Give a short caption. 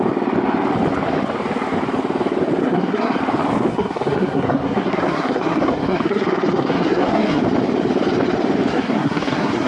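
Sikorsky S-92 helicopter flying low overhead.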